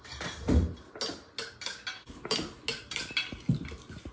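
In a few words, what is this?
cutlery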